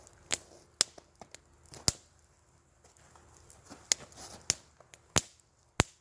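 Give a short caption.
Wood campfire crackling.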